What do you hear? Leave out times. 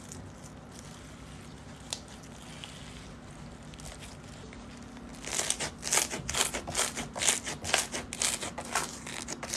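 Hands squeezing and kneading slime in a run of short clips: dense, rapid crackling and popping that comes in surges as the slime is pressed. A steady low hum sits behind the later clips.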